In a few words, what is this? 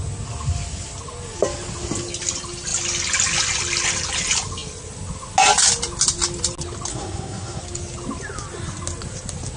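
pouring water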